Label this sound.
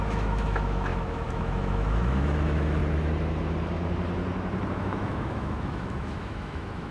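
car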